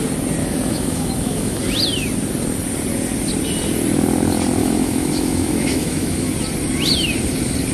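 Steady low outdoor rumble of distant motor vehicles, with an engine hum swelling about three and a half seconds in, and a few short high bird chirps, two of them quick up-and-down sweeps.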